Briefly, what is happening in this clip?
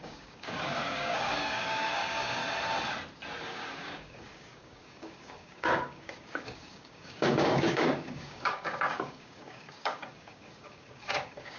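Cordless drill working at a sanding block's metal swivel bracket.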